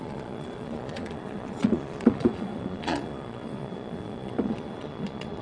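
A handful of short, sharp clicks and knocks from plastic washing-machine front-panel parts and a control circuit board being handled, a cluster of them around the middle, over a steady faint background hum.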